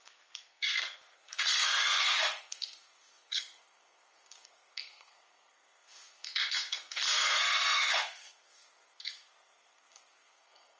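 A small power driver running twice, about a second each time, with a whine that rises and bends in pitch as it spins out the transmission's lower pan bolts. Light clicks and taps of tools and bolts between the two runs.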